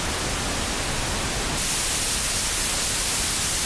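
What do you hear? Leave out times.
TV static.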